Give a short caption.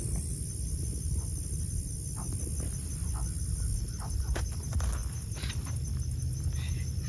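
Steady high insect chorus with a fast even pulse. Scattered footsteps and scuffs on dry ground and grass give short knocks.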